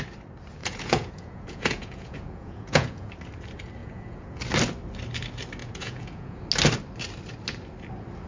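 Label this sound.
kitchen utensils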